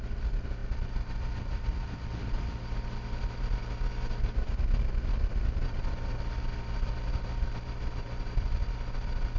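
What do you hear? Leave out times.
Motorcycle engine running at a steady cruise on the highway, with heavy wind rush over the microphone.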